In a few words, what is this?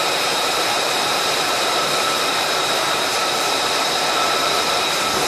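wind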